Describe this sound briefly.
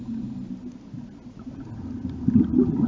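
A scuba diver's exhaled bubbles rumbling and gurgling out of the regulator, heard underwater.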